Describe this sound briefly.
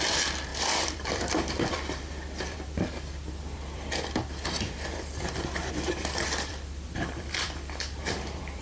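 Tissue paper crinkling and rustling as hands unfold and push it aside inside a wooden cigar box. It comes in two spells.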